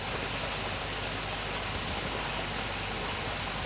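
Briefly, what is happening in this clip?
Steady rushing noise of a moving cruise boat on a lake, water and wind along the hull, over a low, even engine hum.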